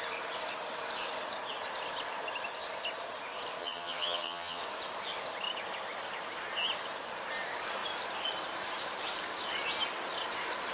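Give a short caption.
Outdoor ambience of many birds chirping and singing, growing busier.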